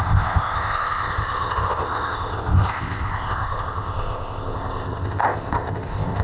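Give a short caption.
Electric Traxxas RC car running on a 3S LiPo pack.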